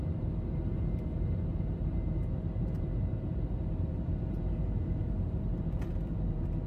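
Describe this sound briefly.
Steady cabin noise inside an airliner on its landing approach: a low rumble of engines and rushing air, with a few faint steady whines over it.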